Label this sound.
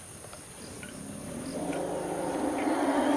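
elephant calf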